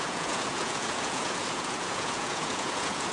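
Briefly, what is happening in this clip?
Storm rain coming down steadily: a dense, even patter of drops that does not let up.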